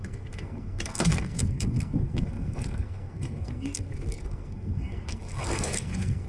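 Fishing boat's engine idling with a steady low hum, with scattered small clicks, a sharp knock about a second in and a short rushing hiss around six seconds.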